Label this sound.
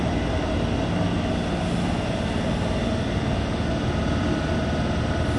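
metro train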